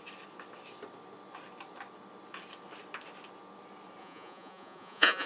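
Small plastic clicks and taps as the parts of a Hoover Air Lite vacuum's cyclone assembly are handled and screws are fitted, over a faint steady hum. About five seconds in, a short, much louder clatter of several knocks.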